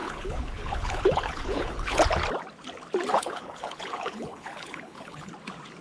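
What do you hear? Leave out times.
Handling noise of a wooden canoe paddle being lashed to a pine trunk: a run of short, irregular knocks, scrapes and rustles.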